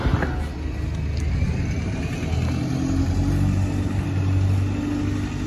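A motor vehicle's engine running close by: a low steady rumble, with a held hum through the second half.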